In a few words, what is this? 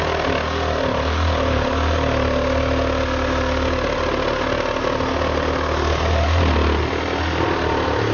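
motor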